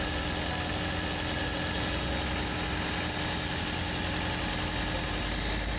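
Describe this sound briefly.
Toyota Aqua's 1.5-litre four-cylinder petrol engine idling steadily in the open engine bay, with a thin steady whine on top. The engine is running after a coolant change so that the engine and hybrid-system coolant pumps circulate and bleed the new coolant.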